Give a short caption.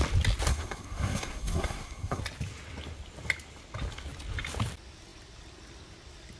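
Footsteps of hikers on a dry, leaf-littered forest trail.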